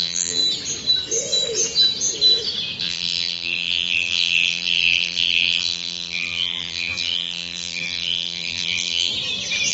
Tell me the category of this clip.
Soundscapes > Nature